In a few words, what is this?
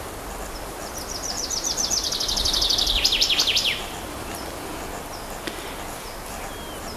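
songbird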